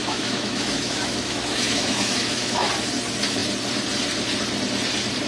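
Food frying in a pan: a steady sizzle, with a faint low hum underneath.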